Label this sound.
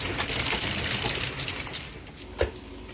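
rain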